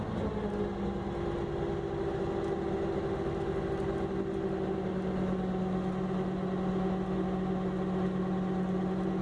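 A tow truck's engine runs steadily during the recovery of a flood-stranded van. It picks up a little speed about half a second in, then holds an even, humming pitch.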